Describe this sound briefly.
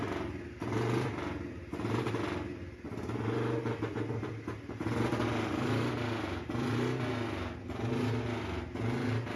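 1960 Norton Manx 30M's 500cc single-cylinder engine running, the throttle blipped again and again so the revs rise and fall.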